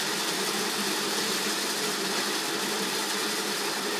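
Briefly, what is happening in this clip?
Motor-driven maize sheller running steadily and loudly while whole corn cobs are fed into it by hand, stripping the kernels from the cobs.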